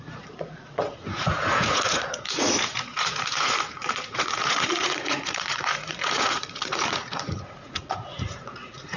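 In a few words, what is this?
plastic sheet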